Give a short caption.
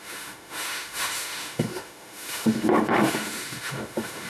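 A hand chisel pares thin shavings from a wooden spoon handle, giving faint, scattered scraping cuts.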